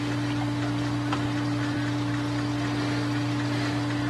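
A steady low electrical hum over faint hiss, with a couple of tiny faint ticks.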